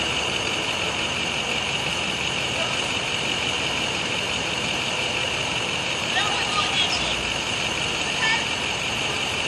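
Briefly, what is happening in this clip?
Distant, indistinct voices over steady outdoor ambience.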